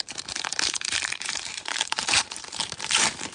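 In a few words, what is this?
pack wrapper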